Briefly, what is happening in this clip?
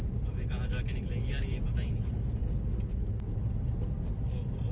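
Steady low road and engine rumble of a moving car, heard from inside the cabin.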